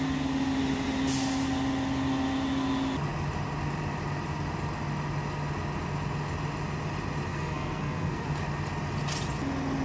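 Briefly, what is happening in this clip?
Utility trucks' engines running at raised speed to drive the hydraulic booms, a steady drone.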